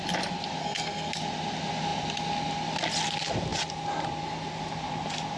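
Steady low hum with a higher whine from the EGO cordless pressure washer standing by between sprays, with scattered light metallic clicks as the 15-degree nozzle tip is handled and fitted to the wand.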